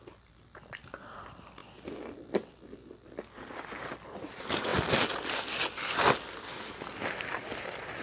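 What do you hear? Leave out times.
A person eating a crispy fried taco shell close to the microphone: biting and chewing with scattered crunches.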